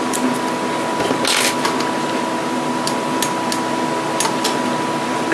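Small clicks and taps of a SIM card and iPhone SIM tray being handled, with the card pressed out of one tray and into another. A cluster of clicks about one and a half seconds in is the loudest, followed by a few scattered light ticks.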